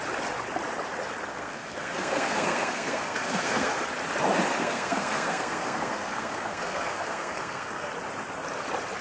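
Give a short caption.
Small ocean waves breaking gently on a sandy beach and washing up the shore.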